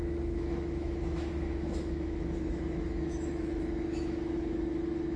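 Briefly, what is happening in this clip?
Steady mechanical hum: a low rumble under an even, unchanging tone, with a few light knocks scattered through it.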